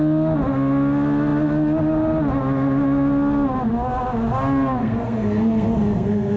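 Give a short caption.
Fiat 126 prototype race car's engine heard from inside the cockpit, revving hard and pulling through the gears.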